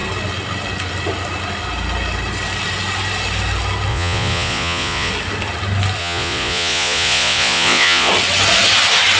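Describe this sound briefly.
A spatula scraping and stirring vegetables frying in a kadai, with sizzling.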